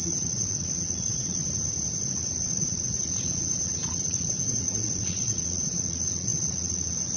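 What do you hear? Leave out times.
Steady high-pitched insect chorus, continuous and unchanging.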